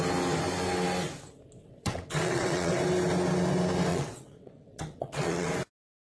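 Bosch ErgoMix immersion blender puréeing cooked vegetable soup in a pot, run in short bursts: the motor hums for about a second and a half, stops, runs again for about two seconds, then once more briefly. The sound cuts off abruptly about a second before the end.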